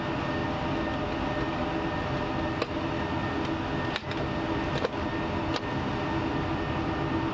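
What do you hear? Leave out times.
Steady whirr of many rack servers' cooling fans, holding several fixed tones. Scattered metallic clicks and clunks come from the heavy IBM x3850 X5 server chassis as it is worked onto its steel slide rails.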